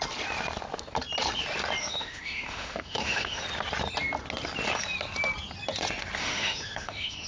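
Chicken feet salad being tossed in a metal bowl, giving irregular wet clicks and knocks as the ingredients are turned over. Birds chirp in the background.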